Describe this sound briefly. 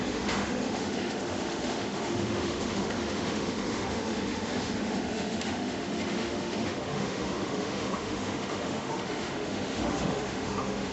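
Water trickling and splashing steadily down a small tabletop rock fountain's cascade, with a faint low hum underneath.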